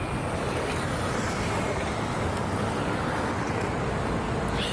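Steady city traffic noise: a continuous low rumble of cars on a busy avenue, with a brief faint click near the end.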